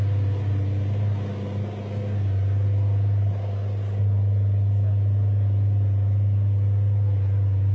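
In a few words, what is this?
car engine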